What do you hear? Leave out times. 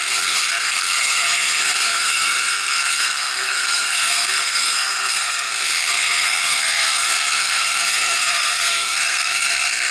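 Drill Master rotary tool motor spinning up with an even whine.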